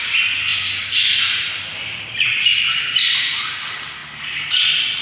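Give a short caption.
Budgerigar chicks chirping and squawking in a rapid, scratchy string of calls.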